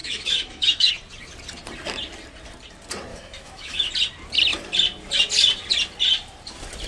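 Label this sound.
dove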